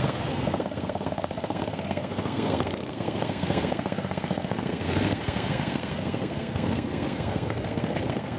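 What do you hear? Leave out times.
Several vintage motorcycle engines running together, sidecar outfits among them, with an uneven popping beat as the bikes pull away one after another close by.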